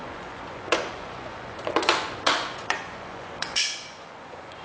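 Sharp plastic clicks and clacks as the battery compartment cover on the underside of a robot vacuum cleaner is unclipped and pulled off, a quick irregular series of them over about three seconds, with a last faint click near the end.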